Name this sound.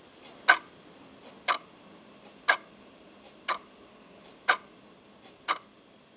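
clock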